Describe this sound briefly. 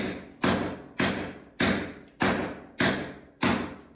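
A hatchet chopping at old VCT vinyl floor tiles, its blade striking under and through them against the ceramic mosaic tile beneath to knock them loose.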